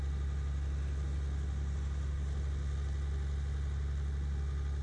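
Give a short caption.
Tipper truck's diesel engine running steadily while the raised bed tips out a load of earth.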